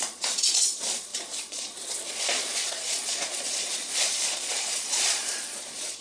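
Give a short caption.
A kitchen knife slicing and scraping through the plastic wrap and packing tape of a cardboard parcel, with crinkling and sharp clicks.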